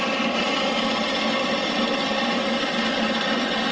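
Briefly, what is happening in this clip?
Johnson bandsaw running with its blade cutting through 6061 aluminum rectangular tube, a steady, even mechanical sound.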